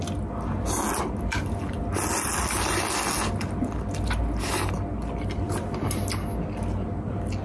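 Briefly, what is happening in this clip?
Close-up mouth sounds of eating instant noodles.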